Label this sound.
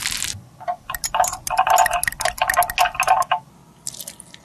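glass beaker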